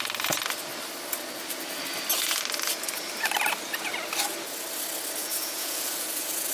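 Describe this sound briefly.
Bricklaying trowels scraping and scooping wet mortar in a mortar tray, with bricks set down and tapped into place.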